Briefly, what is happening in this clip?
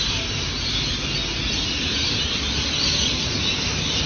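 A large flock of birds chattering and calling all at once in a dense, unbroken din.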